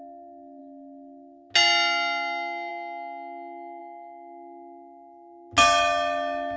Escautpont US, Escautpont, France - Escautpont (Nord) - église St-Armand
Escautpont (Nord)
église St-Armand
Le Glas